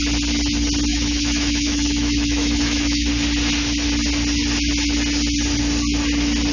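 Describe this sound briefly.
Steady hiss with a constant low hum, even throughout, with no distinct knocks or clicks.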